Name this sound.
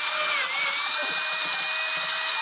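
angle grinder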